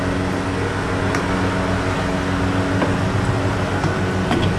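Steady motor hum with several low tones, with a few light metal clicks from wire grill baskets being handled over a charcoal grill.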